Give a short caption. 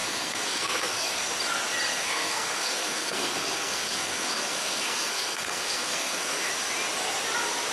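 Steady high-pitched trilling of insects over a faint, even background hiss of forest-stream surroundings.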